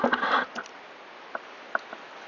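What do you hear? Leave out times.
Kayak paddling heard from a camera mounted on the boat.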